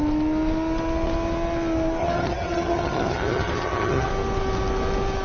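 Honda CBR600F4i inline-four sport-bike engine pulling under steady throttle, its pitch climbing slowly and evenly.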